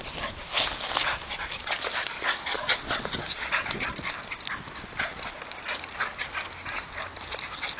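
A West Highland terrier puppy and a terrier-cross dog playing close to the microphone: scuffling noises with many short clicks and scrapes.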